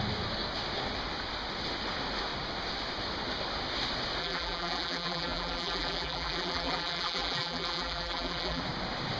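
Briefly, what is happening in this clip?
Steady splashing and churning water from several swimmers swimming freestyle laps in an indoor lap pool.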